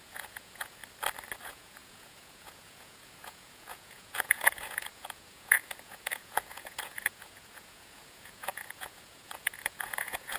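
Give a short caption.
Underwater recording over a stony lakebed.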